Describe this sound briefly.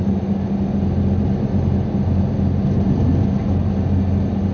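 Scania R500 truck's diesel engine running under way, heard inside the cab as a steady low drone with road noise.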